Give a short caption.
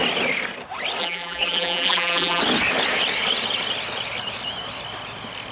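Arrma Senton 3S BLX RC short course truck's brushless motor and drivetrain whining as it is driven over rough grass. The high-pitched whine swells up and fades away in three long bursts of throttle.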